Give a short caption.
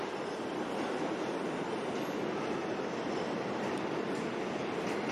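An R160A subway train (Alstom-equipped) pulls out of the station.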